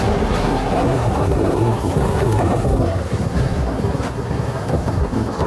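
Motorcycle engine running while riding, a steady low rumble with wind buffeting the microphone.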